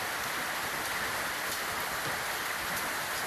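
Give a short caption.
Hailstorm: hail and rain pelting down steadily, a dense hiss with scattered sharper ticks of stones striking.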